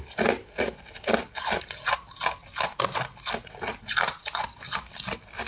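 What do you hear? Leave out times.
A person biting and chewing a clump of packed crushed ice: a rapid, unbroken run of crisp crunches.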